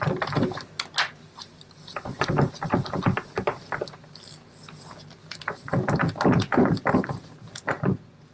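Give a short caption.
Baren rubbed by hand back and forth over a sheet of acetate on a linocut print, a run of quick, irregular rubbing strokes as the paper is burnished onto the inked block.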